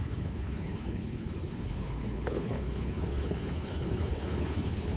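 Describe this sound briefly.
Steady low rumble of a vehicle on the move through city traffic: engine, tyre and wind noise, with faint rising and falling engine notes from other traffic.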